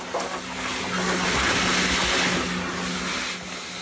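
Hydrovac vacuum hose sucking soil and water out of an excavation: a rushing of air that swells through the middle and then eases, over a steady low hum.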